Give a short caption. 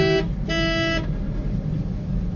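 Low, steady rumble of a vehicle driving over a rough, potholed road.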